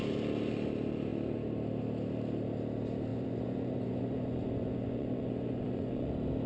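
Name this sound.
engine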